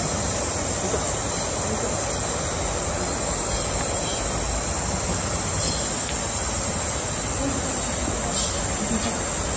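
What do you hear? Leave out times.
Steady, high-pitched chirring of an insect chorus that runs on without a break.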